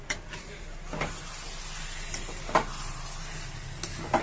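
Thick bitter gourd and chana dal curry sizzling steadily in a metal kadai, with a spatula stirring it and scraping the pan a few times.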